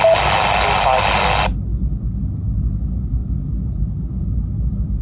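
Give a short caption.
Yaesu FT-60 handheld receiving AM airband while scanning.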